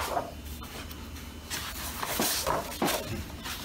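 Large paper pages of an oversized hardcover book being turned by hand: a couple of light taps at first, then a longer rustle with several sharp page flaps around the middle and another flap near the end.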